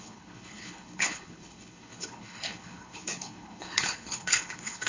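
Steel kitchenware clinking and knocking while gram-flour dough is mixed by hand in a steel bowl: one sharp clink about a second in, then a quick cluster of clinks near the end as a tea strainer is set over a steel vessel.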